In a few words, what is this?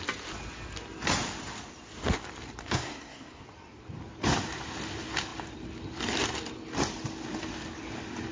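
billhook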